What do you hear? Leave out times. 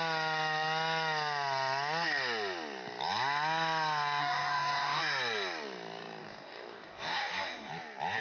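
Petrol chainsaw cutting through tree branches.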